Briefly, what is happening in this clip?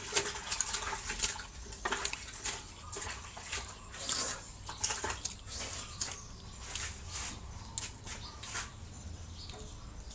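A person eating by hand at close range.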